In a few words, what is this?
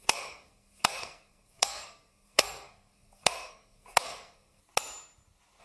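hammer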